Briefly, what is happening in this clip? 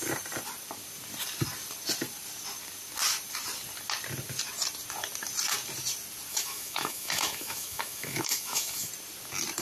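Origami paper crinkling and crackling as fingers fold and press it: faint, irregular rustles broken by sharp little crackles.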